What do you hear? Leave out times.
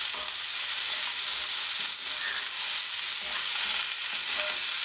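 Taro slices frying with onions and spice masala in oil in a non-stick pan, sizzling steadily as a wooden spatula stirs them, with a few light knocks of the spatula against the pan.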